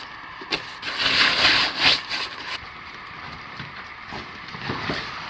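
Canvas backpack and gear being handled and stuffed, rustling and scraping, with a knock about half a second in and the loudest rustling soon after, then quieter handling.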